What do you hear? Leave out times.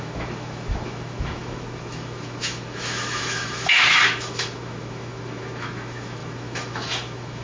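Horizontal window blinds being lowered.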